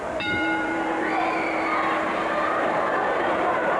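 A wrestling ring bell struck once about half a second in, its ring fading within a second or so, over the steady noise of an arena crowd.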